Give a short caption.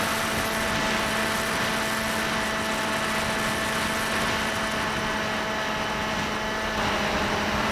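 Motor and propeller of a radio-controlled model plane heard from its onboard camera.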